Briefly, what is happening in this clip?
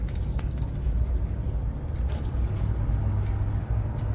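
Cats eating, with scattered small clicks and crunches of chewing dry cat food and fish, over a steady low hum.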